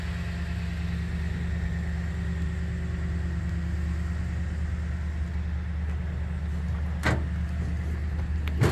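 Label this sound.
truck engine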